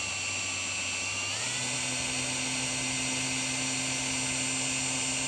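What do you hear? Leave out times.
Cordless drill running steadily as it drills out a stone chip in a car windscreen with a fine bit.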